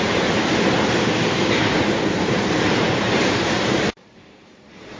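Steady, even rushing background noise, like a fan or room hum, that cuts off suddenly about four seconds in. Faint room tone follows.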